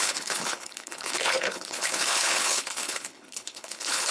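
Clear plastic packaging bag crinkling and rustling as it is handled, in irregular bursts, loudest about one and a half seconds in.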